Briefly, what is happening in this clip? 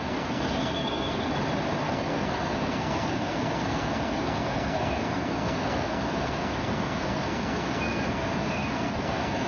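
Freight train of covered hopper cars rolling past: a steady rumble of steel wheels on rail, with a few brief high wheel squeals scattered through.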